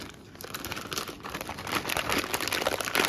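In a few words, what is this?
plastic bag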